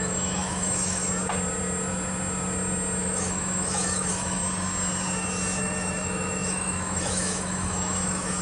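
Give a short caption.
Electric hydraulic pump of a 1/12-scale RC hydraulic excavator modelled on the CAT 336GC, running with a steady hum while the boom, arm and bucket are worked, with higher whines coming and going as the valves shift.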